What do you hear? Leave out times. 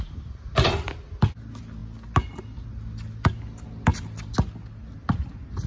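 Basketball dribbled on a concrete driveway.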